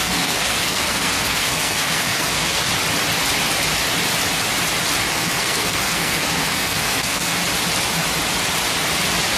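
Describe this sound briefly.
Steady rain falling: an even, unchanging hiss.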